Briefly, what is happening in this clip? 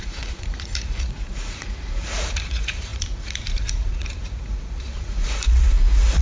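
Scattered small clicks and scrapes of plastic robot-arm parts being handled and fastened, with screws turned by a small hex key.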